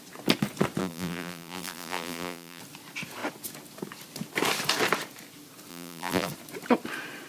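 Small dog chewing and tugging at a plush octopus squeaky toy: irregular soft rustles and short clicks from the fabric and the dog's mouth, with a few faint brief squeaks.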